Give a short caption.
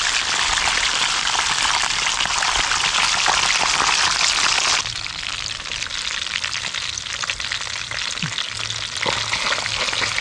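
Whole small fish frying in hot oil in a pan, a steady, loud sizzle that starts as they go into the oil.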